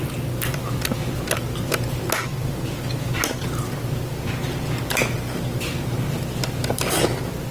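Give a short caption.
A cotton T-shirt handled and held up close, with soft fabric rustles and a few sharp clicks.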